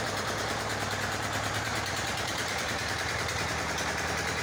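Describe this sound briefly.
A freshly rebuilt LD1115 single-cylinder diesel ('peter' engine), fitted with a new crankshaft and ring set, running steadily just after being started.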